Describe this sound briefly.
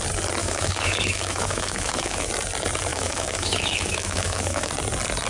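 Diesel locomotive of a departing passenger train running and fading into the distance, under a steady high buzz of insects.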